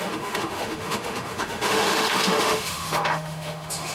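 HP OfficeJet 3830 inkjet all-in-one printing a page: mechanical whirring and rasping from the paper feed and print carriage, loudest about two seconds in, then a steady low hum near the end.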